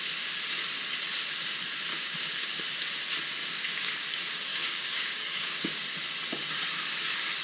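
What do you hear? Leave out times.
Sliced paua (abalone) and onions sizzling steadily as they fast-fry in hot oil in a stainless steel saucepan, stirred with a wooden spoon that knocks and scrapes against the pan now and then.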